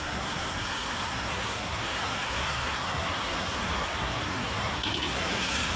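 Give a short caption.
Heavy rain and traffic splashing through flood water on the road: a steady rushing noise of water and tyres.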